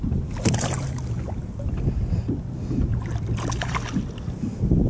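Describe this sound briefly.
Wind buffeting the microphone and choppy water slapping against a kayak hull, with scattered clicks and knocks throughout.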